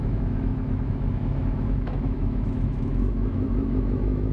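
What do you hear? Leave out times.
Sport motorcycle engine running as the bike rolls away and accelerates onto the road, the revs rising and falling several times.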